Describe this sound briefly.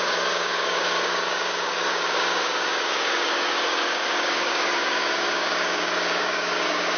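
V8 diesel engine of a big four-wheel-drive farm tractor running steadily under load as it pulls a moldboard plow, its pitch holding constant throughout.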